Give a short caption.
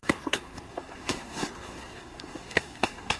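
Machete blade knocking and tapping while working a black ant nest.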